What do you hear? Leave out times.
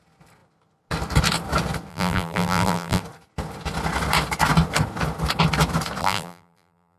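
Plastic pry tool scraping and levering under a glued-in MacBook Pro battery cell.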